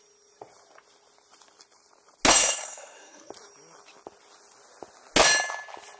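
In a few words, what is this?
gunshot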